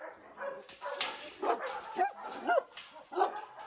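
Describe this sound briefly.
Many kennelled dogs barking continuously, their barks overlapping with no break.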